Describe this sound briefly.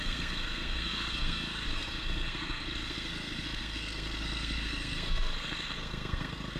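Enduro dirt bike engine being ridden, its pitch rising and falling with the throttle.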